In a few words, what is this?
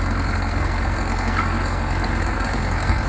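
bulldozer engine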